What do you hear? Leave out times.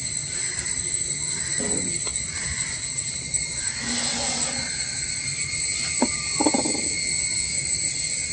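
Steady, high-pitched chorus of insects.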